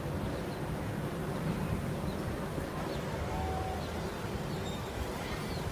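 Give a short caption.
Outdoor yard ambience: scattered short, high chirps from small birds over a steady low rumble.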